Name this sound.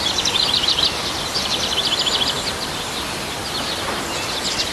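bird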